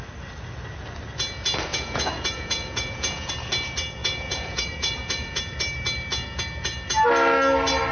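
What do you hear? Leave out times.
GE Dash 8-40CW diesel locomotive's V16 engine rumbling steadily as it leads a freight train.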